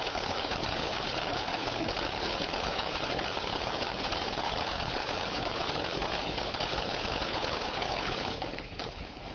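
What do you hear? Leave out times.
Tiki ground fountain firework spraying sparks.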